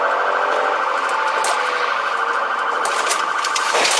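Police siren sounding steadily, heard from inside the pursuing patrol car. About three and a half seconds in, a loud burst of crash noise lasting under a second: the fleeing car ramming the patrol car.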